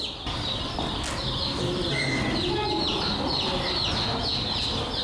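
A rapid series of short, high chirping animal calls, each falling in pitch, about three a second, cutting off abruptly near the end.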